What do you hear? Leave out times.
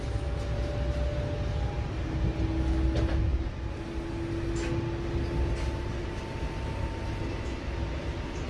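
ES2G Lastochka (Siemens Desiro RUS) electric train running between stations: a steady low rumble of wheels on track, with the traction motors' whine slowly rising in pitch as the train gathers speed.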